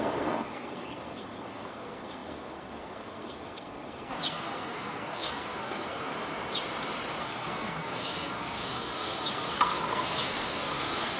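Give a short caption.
A Long Island Rail Road M7 electric train approaching.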